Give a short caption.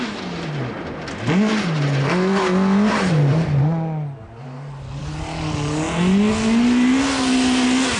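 Volkswagen Golf Mk3 rally car's engine revving hard, its pitch climbing and dropping again and again as it shifts through the gears, over several loud passes. A hiss rides along with the loudest stretches.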